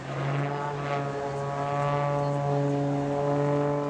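Piston engine and propeller of an aerobatic monoplane droning steadily with a clear, even pitch as the plane dives, getting a little louder about half a second in.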